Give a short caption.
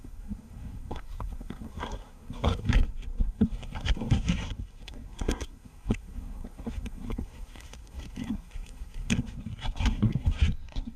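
Irregular scraping, shuffling and knocks of a person crawling over loose wet soil and rock at a narrow tunnel opening, with heavy bumping and rubbing of the camera held close against the ground.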